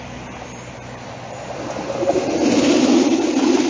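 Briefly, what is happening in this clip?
A Konstal 105N-series tram approaching and passing close by, its running noise building slowly with a low steady hum.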